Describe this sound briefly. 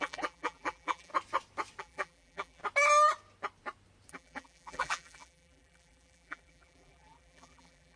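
A hen cackling.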